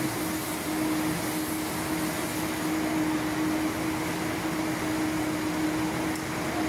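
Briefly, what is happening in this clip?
Round silage baler-wrapper machine running steadily, a continuous mechanical hum with one constant tone.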